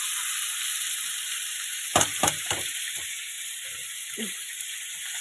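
Chopped Malabar spinach and vegetables sizzling steadily in hot oil in a pan, just added to the fried spices. About two seconds in there is a quick run of three sharp knocks, with a few fainter knocks later.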